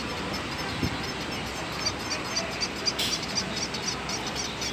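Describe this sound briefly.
Steady outdoor background noise at a rest area.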